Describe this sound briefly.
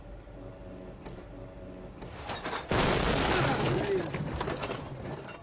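Dashcam recordings of road crashes.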